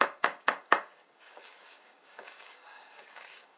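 A wooden spoon beating cake batter in a plastic mixing bowl, knocking against the side of the bowl about four times a second for the first second, then quieter stirring and scraping.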